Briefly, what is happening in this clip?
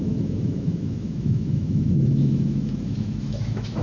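A thunderclap.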